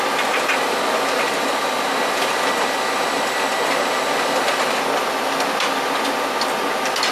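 Konica Minolta magicolor colour laser multifunction printer running a double-sided colour copy job: a steady whirr from its motors and paper feed, with sharp clicks about half a second in and a few more near the end as sheets are fed and turned.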